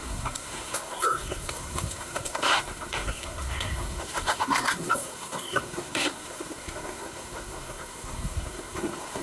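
Chickens clucking, with a spoon knocking and scraping against a large cooking pot as greens are stirred.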